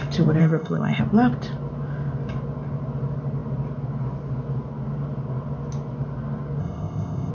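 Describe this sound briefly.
Light clicks and taps from watercolour brushwork, a flat sable brush working on textured paper, scattered irregularly over a steady low hum.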